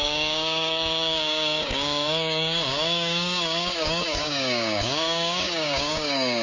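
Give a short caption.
Large Stihl two-stroke chainsaw cutting through a thick trembesi trunk. The engine holds a steady loaded pitch through most of the cut.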